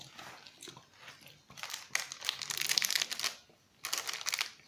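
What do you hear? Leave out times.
Shih Tzu chewing a cracker, with irregular bursts of crunching and mouth clicks.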